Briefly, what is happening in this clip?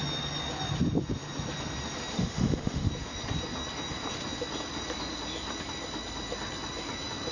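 Front-loading washing machine speeding up its drum.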